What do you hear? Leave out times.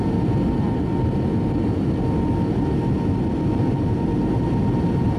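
Steady cabin noise inside an Airbus A320 airliner in descent: a dense rumble of engines and rushing air, with a faint steady hum running through it.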